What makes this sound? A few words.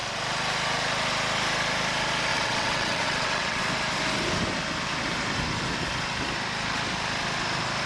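lawn mower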